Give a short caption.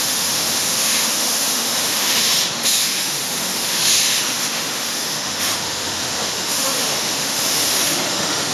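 Makino V33 vertical machining center running: a steady machine hum under a hiss that swells and eases several times.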